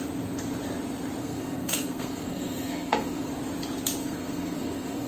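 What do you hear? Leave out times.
Four light clinks of fingers picking food off a stainless steel plate, over a steady low hum.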